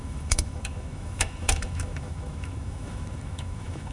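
Scattered metallic clicks and clinks of a socket tool on the shifter's mounting bolts, the loudest three about half a second, one and a half and just under two seconds in, over a low steady hum.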